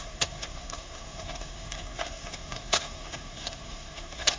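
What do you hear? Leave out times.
Light, irregular metallic clicks and ticks as a bolt is fitted by hand into the water pump housing of an Audi 2.0 TFSI engine.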